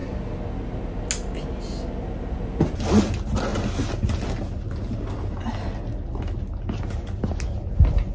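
Cardboard boxes being lifted and shifted, with cardboard rustling and scraping from about two and a half seconds in and then scattered light knocks. A single sharp click comes a little over half a second in.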